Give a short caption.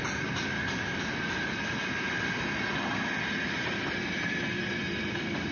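Wagons of a long freight train rolling past close by: a steady rumble and clatter of steel wheels on the rails, with a faint high wheel squeal.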